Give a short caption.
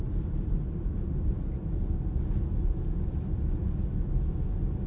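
Boeing 787-9 cabin noise during the takeoff roll: a steady low rumble of the engines at takeoff thrust and the wheels on the runway, heard from inside the cabin, with faint ticks now and then.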